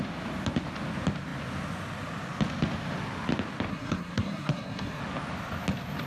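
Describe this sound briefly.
Aerial firework shells bursting.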